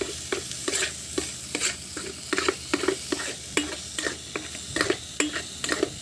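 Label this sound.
stirring pan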